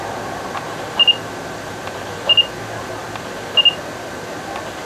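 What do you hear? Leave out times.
Samsung NX10 camera's autofocus-confirmation beep, sounding as focus locks on each half-press of the shutter button.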